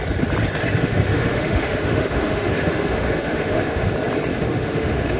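A vehicle engine idling steadily, a low even rumble.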